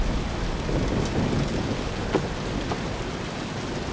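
Steady rain falling, an even hiss with a few faint drips, slowly fading.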